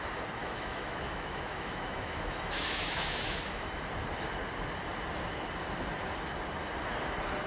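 Train rumbling steadily at the station, with one loud hiss of under a second about two and a half seconds in.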